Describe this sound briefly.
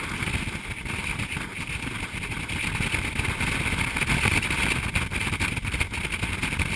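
A ski boat's engine running at towing speed under heavy wind rush on the microphone.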